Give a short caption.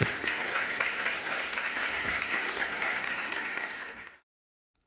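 Audience applauding steadily.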